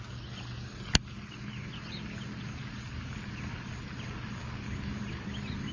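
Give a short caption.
Outdoor ambience with a steady low hum and faint scattered chirps.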